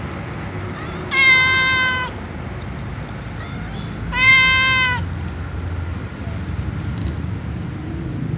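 Domestic cat meowing twice: two high, drawn-out meows about a second each, roughly three seconds apart.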